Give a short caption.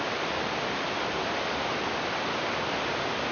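Rain-fed stream running swiftly over granite boulders: a steady, even rush of water that does not change.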